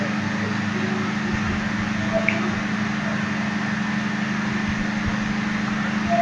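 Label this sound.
mouse click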